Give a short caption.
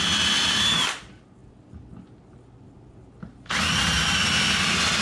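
Cordless drill boring a bolt hole through a wooden chair board: two quick trigger blips.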